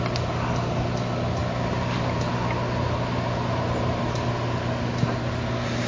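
Steady hum of an electric shop fan, with a few faint metallic clicks scattered through it as engine parts are handled.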